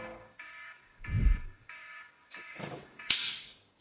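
Smartphone alarm ringing, a bright chiming tone repeating in short pulses about every two-thirds of a second. A deep thump comes about one and a half seconds in, and a sharp click with a whoosh near the end.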